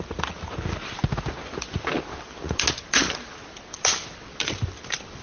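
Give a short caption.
Dry dead conifer twigs being snapped off a tree trunk by hand: a few sharp cracks.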